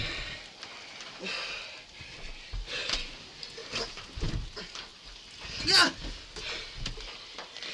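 People wrestling on the floor: grunting, panting and scuffling. There is one loud vocal outburst about five and a half seconds in.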